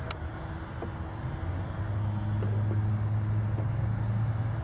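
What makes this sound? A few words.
toy boat motor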